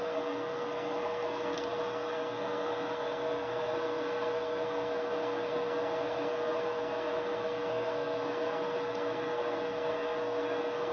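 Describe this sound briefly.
Bench fume extractor's fan running with a steady whir and a constant hum tone.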